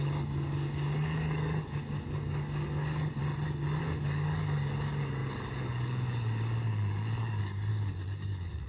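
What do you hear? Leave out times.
New Holland TM120's diesel engine running hard at full throttle as it pulls a weight-transfer sled.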